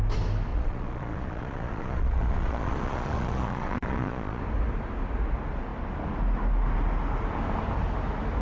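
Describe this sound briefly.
City street traffic: a steady low rumble of cars on the road.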